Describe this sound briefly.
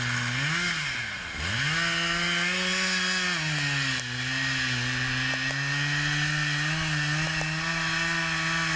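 Husqvarna 3120 two-stroke chainsaw running at high revs while cutting into a large tree trunk.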